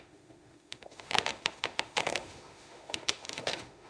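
Cat scrabbling on a fabric-covered chair right at the microphone: a quick run of sharp taps, scratches and rustles from about a second in until near the end.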